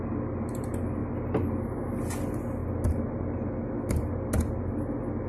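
A handful of computer keyboard clicks, irregularly spaced, over a steady low hum.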